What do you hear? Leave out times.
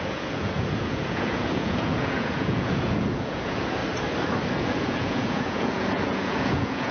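Steady rumbling noise of Cat and Liebherr demolition excavators working among rubble, mixed with wind buffeting the microphone.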